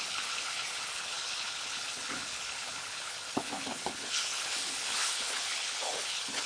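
Thick shrimp-paste relish sizzling steadily as it fries in a pan and is stirred with a spatula, with a few short spatula scrapes about two-thirds of the way through.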